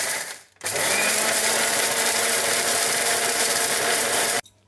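Electric mixer grinder dry-grinding roasted whole spices in its jar. A short run stops under a second in. Then the motor restarts and spins up, runs steadily for about four seconds, and cuts off suddenly near the end.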